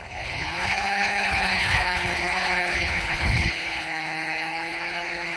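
Chainsaw running at high revs, cutting firewood: its pitch dips at the start, then holds steady. A dull thump comes about three seconds in.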